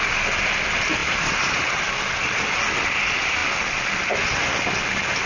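Potatoes and spice masala frying in oil in a steel kadai, a steady sizzle as they are stirred with a spatula.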